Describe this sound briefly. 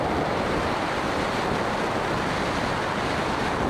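Steady rush of airflow over an onboard camera's microphone on an aircraft in flight, an even, loud noise with no clear engine note.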